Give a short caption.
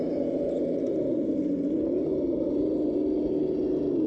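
Traxxas TRX-4 High Trail RC rock crawler's electric motor and gear drive whining as it crawls over rocks, the pitch rising and falling with the throttle.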